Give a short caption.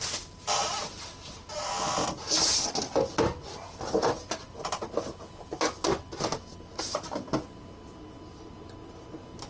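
Hard plastic card holders and box packaging handled on a tabletop.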